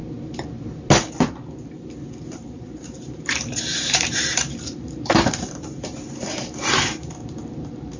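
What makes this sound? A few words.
airbrush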